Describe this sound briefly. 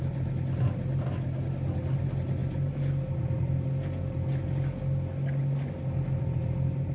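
JCB 3DX backhoe loader's diesel engine running steadily under load while the backhoe bucket digs, with a few faint knocks.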